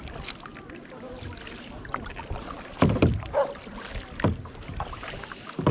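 Double-bladed kayak paddle dipping into lake water on alternate sides, with splashes and drips every second or two.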